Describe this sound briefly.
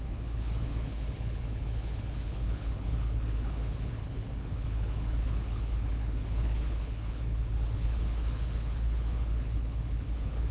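Steady low engine and road rumble heard inside a vehicle's cabin while driving on a rain-wet highway, with a hiss of tyres on the wet road.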